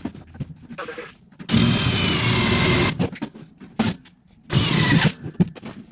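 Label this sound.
cordless drill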